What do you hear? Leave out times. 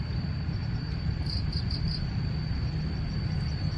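Insects calling: a steady high-pitched shrill.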